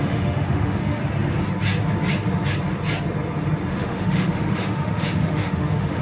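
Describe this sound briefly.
Industrial dough mixer running with a steady mechanical hum as its hook kneads a large batch of bread dough.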